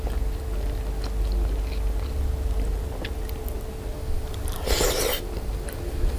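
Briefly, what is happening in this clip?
Close-miked eating: chewing and wet mouth clicks on mouthfuls of rice in okra stew sauce, eaten by hand.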